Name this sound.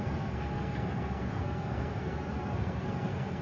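room hum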